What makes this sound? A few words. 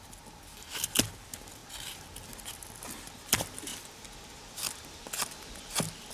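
knife whittling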